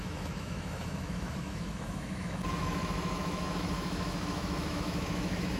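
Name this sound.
ambient noise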